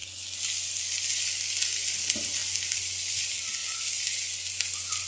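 Chopped onions sizzling steadily in a little oil in a non-stick frying pan over a low flame, stirred with a silicone spatula that gives a few faint taps.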